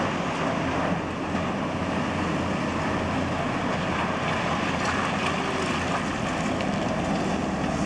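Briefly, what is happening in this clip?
Diesel engines of a Liebherr 954 crawler excavator and a Liebherr articulated dump truck running.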